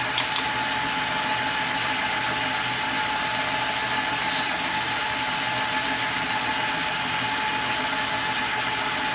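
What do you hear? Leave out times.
Small metal-turning lathe switched on and running steadily with a steady whine while it bores out the inside of a brass crown wheel blank.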